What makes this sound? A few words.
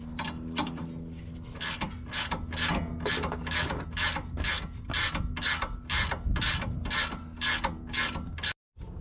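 ratchet wrench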